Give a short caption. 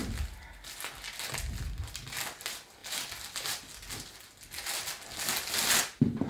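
Plastic protective wrapping being pulled off a pushchair frame and crumpled, crinkling in repeated bursts.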